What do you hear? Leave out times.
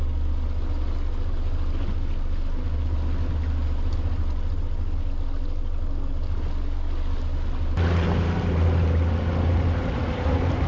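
Tiller-steered outboard motor pushing a small boat along while trolling.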